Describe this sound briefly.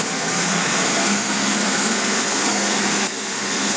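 Loud steady hiss with a low hum, the noise floor of a computer microphone, its level dropping suddenly and creeping back up several times. Occasional clicks of keyboard and mouse as the form's button is renamed.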